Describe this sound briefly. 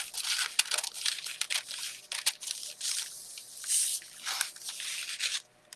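Scissors cutting through a thin decor transfer sheet.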